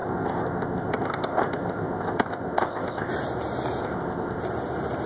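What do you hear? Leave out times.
MRE pouches and packaging being handled: scattered crinkling and crackling of plastic and foil over a steady background hiss.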